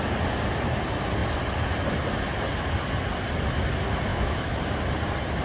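Steady rumble and hiss of ocean surf breaking on a beach.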